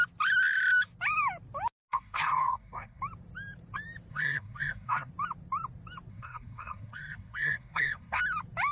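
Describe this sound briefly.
A young puppy whimpering and crying: a rapid string of short, high-pitched cries, each rising and falling in pitch.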